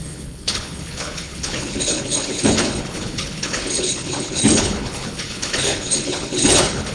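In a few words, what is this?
clock mechanism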